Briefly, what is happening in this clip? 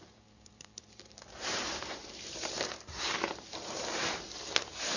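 Hands crumbling and digging through a heap of dry soap chips and shavings: dry crunching and rustling with sharp little cracks.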